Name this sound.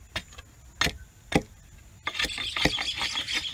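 axe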